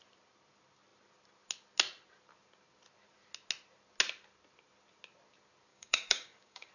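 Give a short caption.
Pliers snipping through a small piece of clear plastic.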